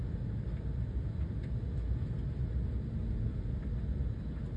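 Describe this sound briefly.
Steady low rumble of a jet airliner's cabin in flight: engine and airflow noise heard from a window seat during the descent to land.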